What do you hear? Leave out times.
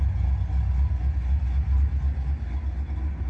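1988 Mustang GT's modified 306 cu. in. small-block Ford V8 idling steadily, breathing through long-tube headers and Mac pro-dump mufflers.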